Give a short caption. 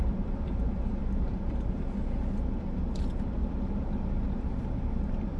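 Steady low hum of an idling car, heard from inside the cabin.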